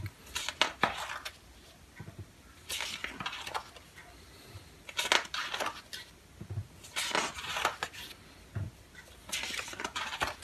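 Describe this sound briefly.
Paper pages of a spiral-bound photo book being turned by hand.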